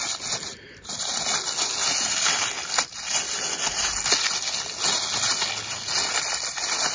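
Clear plastic packet of crackling-ball fireworks crinkling and rustling as it is handled, with a few small ticks.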